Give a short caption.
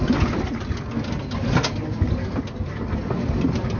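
Riding in an auto-rickshaw: a motor hum that climbs slowly in pitch as the vehicle gathers speed, over steady road rumble.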